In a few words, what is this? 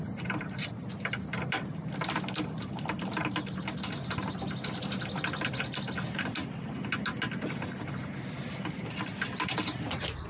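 wire handling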